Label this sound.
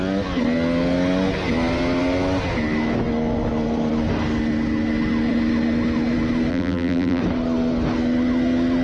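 dirt bike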